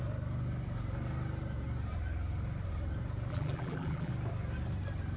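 Side-by-side UTV engine running steadily as the machine drives along a rough bush trail, its note rising and falling slightly with the throttle, with scattered light clicks over it.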